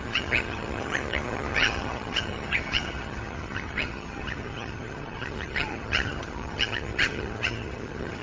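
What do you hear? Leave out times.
Black-billed magpie calling.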